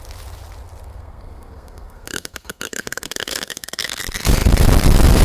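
A crackling firecracker belt packed inside a tin soda can goes off. About two seconds in, rapid crackling bangs start, and about two seconds later they become a much louder, dense barrage of bangs.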